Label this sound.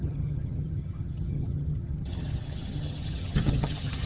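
wind noise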